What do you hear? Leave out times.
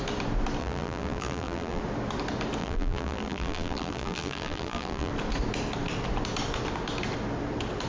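Typing on a computer keyboard.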